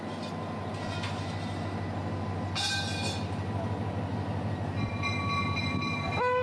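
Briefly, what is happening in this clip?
Diesel-electric locomotive DEL4425 hauling a freight train, its engine drone growing louder as it comes closer. It sounds its horn.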